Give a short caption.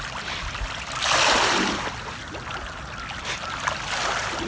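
Pangasius catfish splashing and churning the pond surface as they feed.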